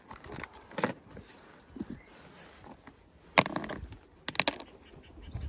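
Rocks clacking and scraping against one another as they are shifted by hand, a few separate knocks with the loudest about three and a half seconds in.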